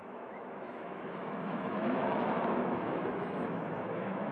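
Jet engine noise from a Sukhoi Su-35 fighter's twin afterburning turbofans in a display flight, a steady rushing sound that grows louder about two seconds in, then holds.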